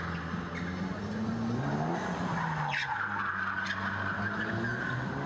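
A car driven hard through a slalom course. Its engine revs up and drops back repeatedly, and its tyres squeal through the turns, with a sharp squeal about three seconds in that settles into a steady screech.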